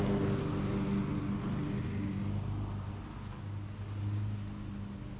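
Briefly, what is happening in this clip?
Gas lawn mower engine running steadily under load as it cuts wet grass, its loudness rising and easing in slow swells.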